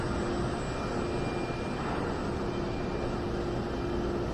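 Steady din of a busy indoor exhibition hall: a dense rumble and hiss with a faint steady hum running under it.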